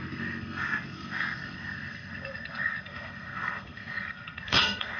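An air rifle fires a single sharp shot near the end, followed by two fainter clicks. Before it, birds call over and over in the background.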